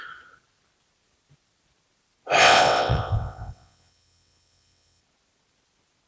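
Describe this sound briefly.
A man's breathing in a pause between sentences.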